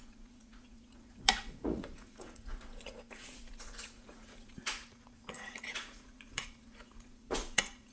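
A metal spoon clinking and scraping against a ceramic soup bowl, a few sharp clinks standing out, with sipping and chewing of soup in between.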